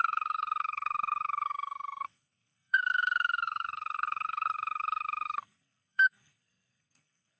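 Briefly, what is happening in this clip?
Lure-call recording of the bawangan paddy-field bird.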